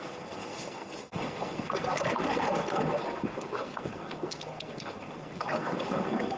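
Water lapping and sloshing against a small sailboat's hull, with light wind. There are a few sharp clicks and knocks about one and a half to two and a half seconds in.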